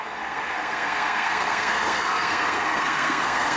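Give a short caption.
Diesel High Speed Train (InterCity 125) led by its Class 43 power car approaching at speed.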